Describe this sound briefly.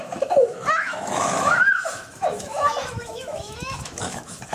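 A dog whining and yipping in short rising and falling cries, mixed with children's voices.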